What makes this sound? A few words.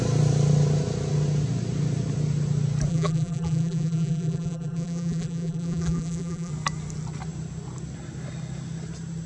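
vehicle engine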